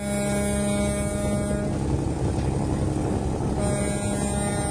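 Riverboat diesel engine running steadily under way: a loud, constant low hum with steady higher tones, some of which drop out for about two seconds midway.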